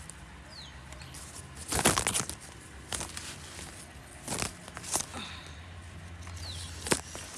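Kitchen knife cutting soft jelly against a hard surface, with hands handling the pieces: scattered knocks and rustles, the loudest about two seconds in and a sharp click near the end. A steady low hum runs underneath.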